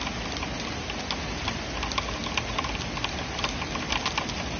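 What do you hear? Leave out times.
Steady rain falling: an even hiss dotted with many small, sharp drop ticks.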